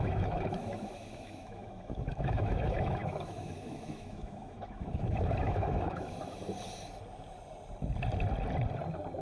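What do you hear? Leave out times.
Underwater breathing through a scuba regulator: a hissing inhalation.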